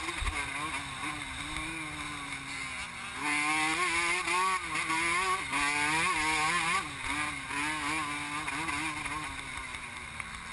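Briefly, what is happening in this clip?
Vintage 125 cc two-stroke motocross bike engine at racing speed, revving up hard and falling back over and over through gear changes and corners, heard from a helmet camera on the rider.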